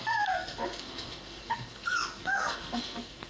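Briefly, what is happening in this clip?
Newborn puppies squeaking and whimpering while they nurse.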